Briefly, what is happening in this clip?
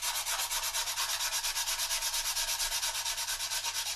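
Medium sanding file scraping rapidly back and forth over dried filler on a plastic model aircraft's fuselage seam, in quick, even strokes, knocking the filler down toward the plastic.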